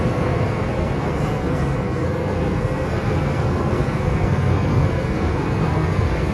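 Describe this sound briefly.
MTR M-Train electric multiple unit running in a tunnel, heard from inside the passenger car.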